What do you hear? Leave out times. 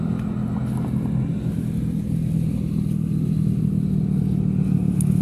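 An engine running steadily with a low hum, slowly growing louder.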